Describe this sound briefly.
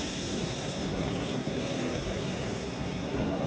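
Steady, hissy outdoor noise from a street work site where excavators are running, with no distinct event standing out.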